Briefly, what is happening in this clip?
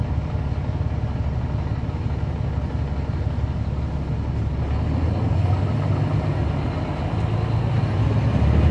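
Caterpillar C13 diesel engine and ZF Ecomat automatic transmission of a NABI 416.15 transit bus, heard from inside at the rear.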